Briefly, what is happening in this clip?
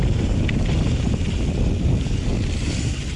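Wind buffeting the microphone of a camera on a mountain bike riding fast downhill, over the rumble of knobby tyres rolling on a gravel trail, with scattered small clicks and rattles from the bike.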